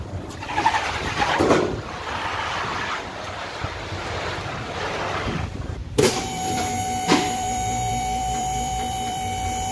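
Shop background noise: a rushing, even noise for about six seconds, then an abrupt switch to a steady, high-pitched machine hum with two sharp knocks.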